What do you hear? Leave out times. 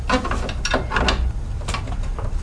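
Plastic push pins and clips on a 2018 Chevy Silverado's grille being worked loose and pulled out by hand: a series of sharp plastic clicks and rattles.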